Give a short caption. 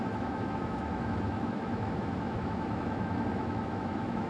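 A steady machine hum with several fixed tones, from a small motor running.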